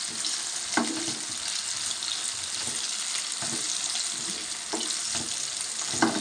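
Shredded cabbage and onion sizzling steadily in hot oil in a frying pan as they are stirred with a wooden spatula. The spatula makes a few short scrapes and knocks against the pan.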